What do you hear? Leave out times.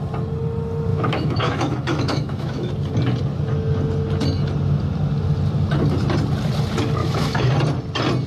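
Hitachi Zaxis 210F amphibious excavator's diesel engine running under load as it digs, with a whine that comes and goes over the engine.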